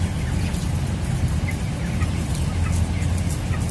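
A large flock of 23-day-old MB Platinum Japfa broiler chickens giving short scattered peeps and clucks over a steady low hum.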